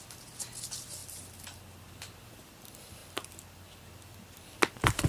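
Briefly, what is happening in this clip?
A cat pouncing at a cat-teaser toy.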